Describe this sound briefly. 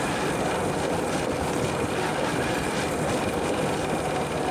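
Motorcycle engine running steadily while riding along a rough dirt road, under a constant rush of wind and road noise.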